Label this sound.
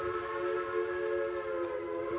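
steam locomotive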